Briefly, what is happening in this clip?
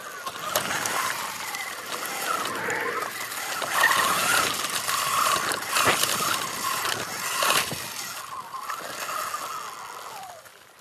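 Segway X260 electric dirt bike riding on road and dirt trail: the motor's whine rises and falls with the throttle over wind and tyre noise, with a few sharp knocks from bumps.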